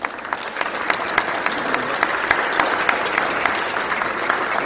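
Deputies in a parliamentary chamber applauding, with some louder claps standing out in a steady beat of about three to four a second over the general applause.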